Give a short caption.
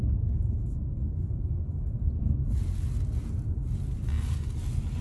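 Steady low road and engine rumble inside a moving car's cabin.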